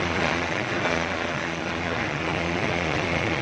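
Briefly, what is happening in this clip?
John Deere 5075 4WD tractor's diesel engine running steadily with a constant low hum while the tractor moves.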